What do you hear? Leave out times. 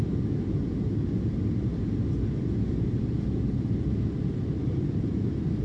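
Steady low rumble of cabin noise inside an Embraer 175 airliner in flight, from its underwing turbofan engines and the airflow over the fuselage, heard from a window seat.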